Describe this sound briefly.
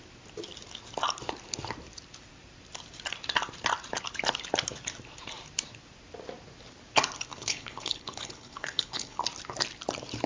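A dog chewing slices of rice cake (tteok) from rice-cake soup, in irregular bouts of chewing and biting with short pauses between them.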